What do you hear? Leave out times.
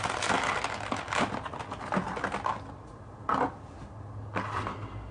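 Packaging of a diecast model plane being opened by hand: cardboard and wrapping rustling and crinkling, with handling clicks and knocks.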